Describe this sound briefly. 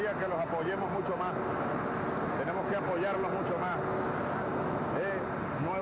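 People talking over the steady hum of a running vehicle engine.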